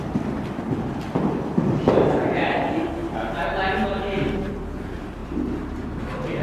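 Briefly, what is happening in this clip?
A horse's hoofbeats on the soft dirt footing of an indoor arena as it canters.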